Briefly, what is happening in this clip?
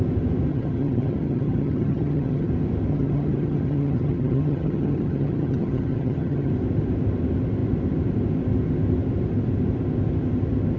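Steady low rumble of a car's engine and road noise heard from inside the cabin, with a faint steady hum.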